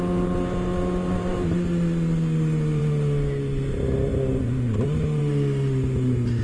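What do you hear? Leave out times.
Kawasaki Ninja ZX-6R 636 inline-four engine idling.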